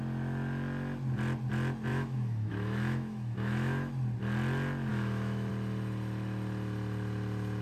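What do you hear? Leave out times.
Chevrolet Silverado pickup's engine bouncing off the rev limiter during a chained-down burnout.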